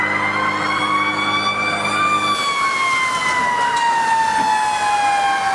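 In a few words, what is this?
siren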